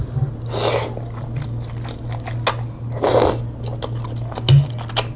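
Close-miked eating of birria ramen: chewing with a few sharp mouth clicks, and two longer noisy mouthfuls, one about a second in and one past the three-second mark. A low steady hum sits underneath.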